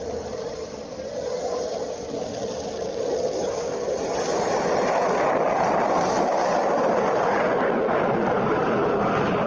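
Jet noise from two fighter jets in a pair display pass: a dense rushing sound that swells louder over the first five seconds and then holds steady.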